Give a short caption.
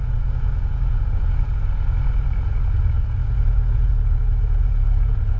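Cessna 172N's four-cylinder Lycoming O-320 engine and propeller running steadily.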